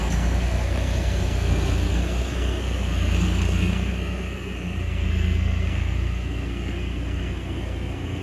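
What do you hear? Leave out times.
A road tourist train, a locomotive-styled tractor unit towing passenger carriages, drives slowly past close by with a steady, deep engine rumble.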